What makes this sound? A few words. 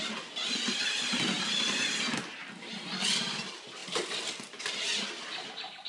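toy motor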